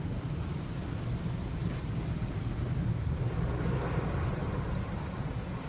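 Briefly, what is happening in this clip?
Automatic car wash machinery running, heard from inside the car's cabin.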